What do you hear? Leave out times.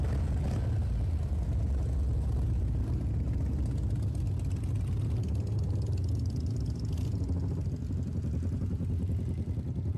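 Several motorcycle engines running loud in slow rally traffic, with some revving.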